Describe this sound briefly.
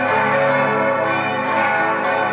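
Five church bells of the Archabbey of St. Ottilien, tuned a°, c♯', e', f♯' and a', ringing together, their strokes overlapping continuously in an unbroken peal.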